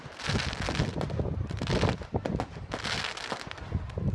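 Aerial fireworks going off in quick succession: repeated bangs with dense crackling from the bursting shells.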